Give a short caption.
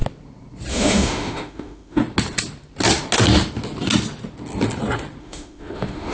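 Cardboard product box being handled and opened: irregular taps, clicks and scrapes of the cardboard.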